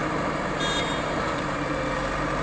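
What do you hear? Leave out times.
JCB 4DX backhoe loader's diesel engine running steadily while the backhoe digs.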